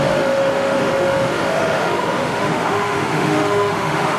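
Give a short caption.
Corded jigsaw running steadily as its blade cuts a round hole through pallet-wood boards.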